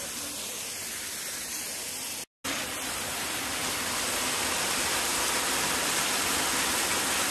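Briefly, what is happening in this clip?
Steady rush of water from a small waterfall and the stream running over stones.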